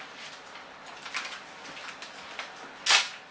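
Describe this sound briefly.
Front door being opened and shut, with a scattered series of sharp clicks and knocks from the knob, latch and lock.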